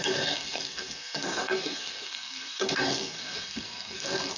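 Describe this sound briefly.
Potatoes and soya chunks frying in masala in a metal pan, a metal spatula scraping and stirring with a steady sizzle.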